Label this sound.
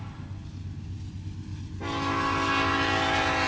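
train horn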